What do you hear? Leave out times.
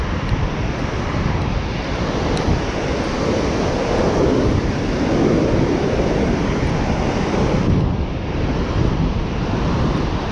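Surf breaking steadily on a sandy beach, mixed with wind rumbling on the microphone.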